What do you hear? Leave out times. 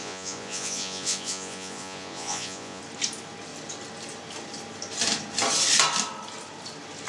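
Wet feta curds being spooned into a plastic cheese mould with a slotted spoon, the whey trickling and dripping off them through the drainage tray, with light taps of the spoon against the mould.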